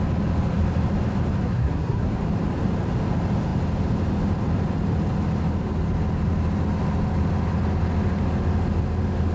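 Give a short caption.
Class 798 Uerdingen railbus with its underfloor Büssing diesel engine running.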